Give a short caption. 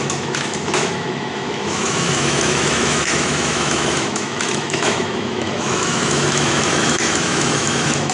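Brother 814 buttonhole sewing machine running on test.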